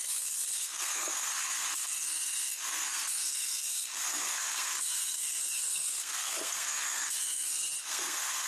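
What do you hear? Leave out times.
Electric angle grinder cutting into a thin steel can. A steady high motor whine runs under harsh grating that swells and dips as the disc bites the metal.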